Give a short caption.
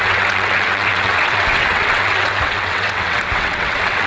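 Audience applauding steadily as a team walks up to receive an award.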